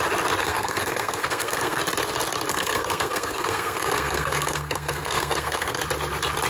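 Foil-domed stovetop popcorn pan shaken over a camp stove burner, the kernels popping inside in a rapid, dense crackle of clicks.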